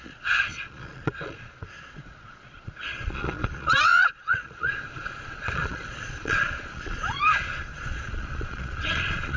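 Riders on towed inflatable tubes shrieking over the rush of water and wind as they bounce across a motorboat's wake: one loud, high cry about four seconds in, a shorter rising cry a few seconds later.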